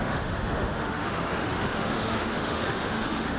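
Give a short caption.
Onboard audio of a Bixler 2 electric foam model plane in flight: steady wind rush over the camera mounted on the airframe, with the hum of its brushless outrunner motor and 8x5 propeller.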